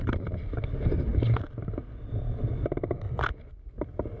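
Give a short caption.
Wind buffeting an action camera's microphone in paragliding flight: a heavy low rumble of rushing air.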